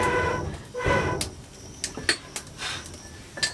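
An iron poker being worked in a clay wood stove's firebox: three metal scrapes that squeal, each about half a second long, then several sharp clicks and knocks of metal on metal.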